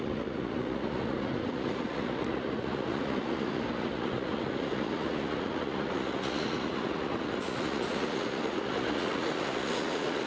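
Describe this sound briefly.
R160 subway train running through the station on the express track without stopping: a loud, steady rumble of steel wheels on rail.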